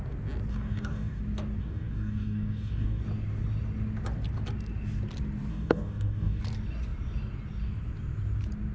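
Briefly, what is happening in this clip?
Outdoor central air conditioner condensing unit running with a steady low hum, under scattered light clicks and taps of refrigerant pressure probes and hoses being handled.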